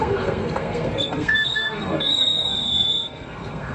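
Crowd noise and voices around a kabaddi court, with a whistle blowing: a few short blasts, then one longer steady blast of about a second.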